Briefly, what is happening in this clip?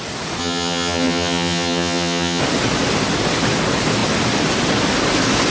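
Whitewater rapids rushing over rocks.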